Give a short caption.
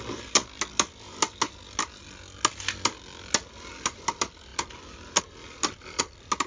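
Two Beyblade Burst tops, Arc Bahamut and Maximum Garuda, spinning in a clear plastic stadium.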